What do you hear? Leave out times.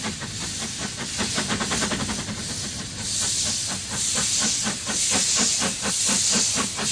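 South African Railways Class NG15 2-8-2 narrow-gauge steam locomotive working under load with a train of coaches, its exhaust beating out a quick, even rhythm of chuffs over hissing steam.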